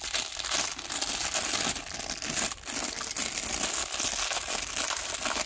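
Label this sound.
plastic wrap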